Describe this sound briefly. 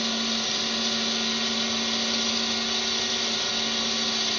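Brown & Sharpe Micromaster 618 surface grinder running, its grinding wheel taking a heavy cut on a workpiece: a steady hiss over the machine's hum, with a low drone that comes and goes.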